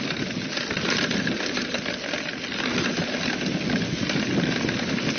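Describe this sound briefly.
A mountain bike riding fast down a dirt singletrack: steady rumble of the tyres on the trail and wind on the microphone, with occasional clicks and rattles from the bike.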